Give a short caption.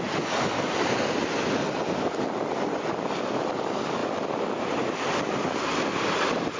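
Sea surf breaking and washing up a sandy beach, a continuous rush that swells and eases with each wave.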